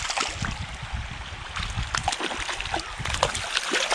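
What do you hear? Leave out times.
Wind buffeting the microphone in gusts over a running stream.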